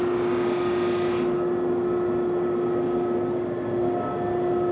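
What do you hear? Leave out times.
Powermatic 2244 drum sander running with its dust collection: a steady motor hum with a higher hiss as a board feeds through.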